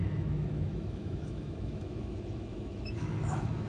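Newly installed Maxxfan Deluxe 5100K roof vent fan running: a steady rush of moving air over a low, even hum from its motor and blades.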